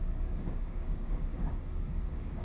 Hukou Township, Hsinchu County - In a local train
In a local train, on the train, Binaural recordings
湖口鄉 (Hukou), 中華民國, 18 May